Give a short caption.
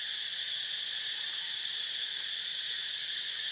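A steady, high-pitched chorus of insects droning without a break.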